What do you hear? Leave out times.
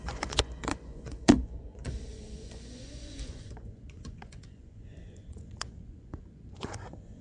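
A few sharp clicks and knocks.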